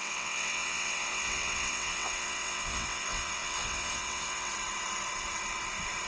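A small motor running steadily with a high, even-pitched whine.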